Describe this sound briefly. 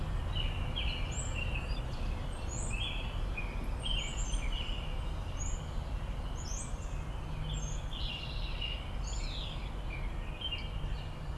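Several small birds chirping, with many short calls overlapping, over a steady low rumble of forest ambience.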